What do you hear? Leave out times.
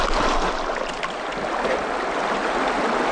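Shallow, rocky creek running.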